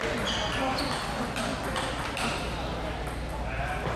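A single table tennis ball strike just after the start ends a rally. After it come the voices of people talking in the hall.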